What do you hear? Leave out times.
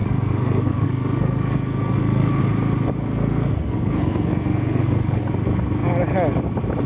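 Bajaj Pulsar NS200's single-cylinder engine running steadily under way, heard from the rider's position with road and wind noise.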